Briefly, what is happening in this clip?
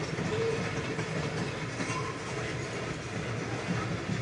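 Freight train of tank cars rolling steadily past, its steel wheels running on the rails with an even, continuous noise.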